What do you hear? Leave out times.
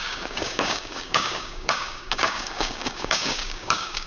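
Orford Eban parang chopping through a felled log about 3½ inches thick.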